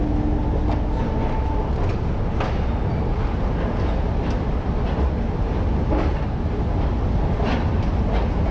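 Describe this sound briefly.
Moving escalator running with a steady low mechanical rumble.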